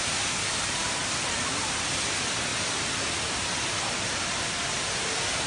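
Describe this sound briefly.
Rain Vortex, the tall indoor waterfall at Jewel Changi Airport, pouring from the glass dome into its pool with a steady rushing hiss.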